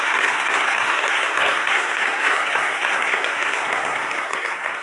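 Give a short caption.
Audience applauding.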